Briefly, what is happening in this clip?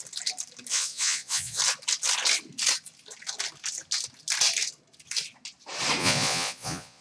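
Trading-card box and packs torn open by hand: a quick run of crinkling, crackling and ripping of wrapper and cardboard, with a few longer tears.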